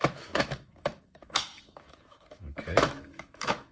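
Hard plastic pieces of a Hot Wheels Monster Trucks Arena Smashers playset clicking and knocking together as they are fitted into place: about six sharp, separate clicks over a few seconds.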